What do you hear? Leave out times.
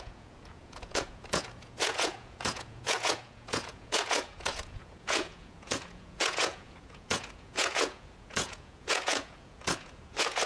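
Nerf Modulus Recon MK II spring-powered dart blaster being primed and fired over and over.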